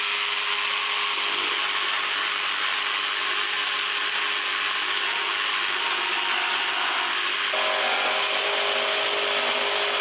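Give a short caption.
Jigsaw with a thin scrolling blade cutting curves in 3/16-inch luan plywood, running continuously with a steady motor whine.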